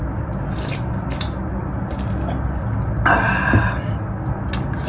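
A man drinking beer from a can: faint gulps, then a breathy exhale about three seconds in, and near the end a single sharp knock as the aluminium can is set back down on the table.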